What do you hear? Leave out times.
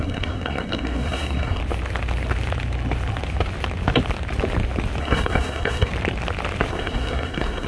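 Rain falling.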